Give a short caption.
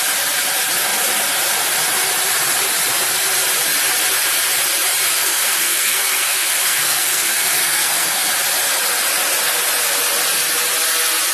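Angle grinder running continuously against the sheet-steel door of a 1929 Ford Model A, grinding the metal and throwing sparks. It is a steady, hissing grind with no let-up.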